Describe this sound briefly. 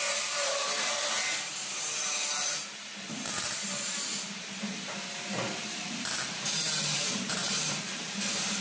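MIG welding.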